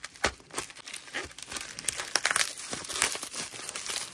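Pink plastic bubble mailer being cut and torn open, its plastic crinkling and tearing in irregular crackles.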